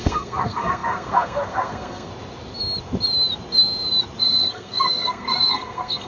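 Dog whining: a run of short, high-pitched whines, about two a second, through the second half.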